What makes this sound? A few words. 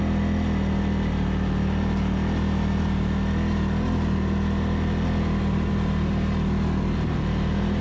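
ATV engine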